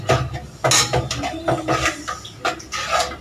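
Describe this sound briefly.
Steel spatula scraping and clinking against a stainless steel kadai as it stirs a thick masala gravy with water just added.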